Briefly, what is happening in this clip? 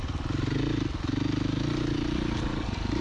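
Husqvarna FE 501 enduro motorcycle's single-cylinder four-stroke engine running while riding trail, its pitch rising and falling as the throttle opens and closes.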